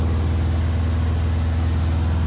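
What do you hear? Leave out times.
Glasair I RG light aircraft's piston engine and propeller heard inside the small cockpit in cruise flight: a steady low drone with a strong unchanging hum.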